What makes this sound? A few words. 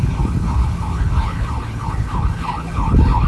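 siren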